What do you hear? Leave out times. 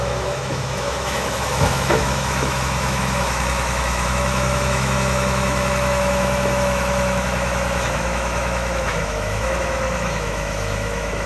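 Barge-mounted excavator's diesel engine running steadily, its note shifting now and then as the arm and bucket work.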